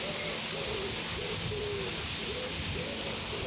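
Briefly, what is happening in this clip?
A pigeon cooing outdoors.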